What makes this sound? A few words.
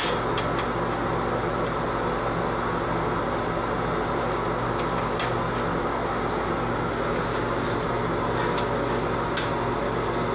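light fixture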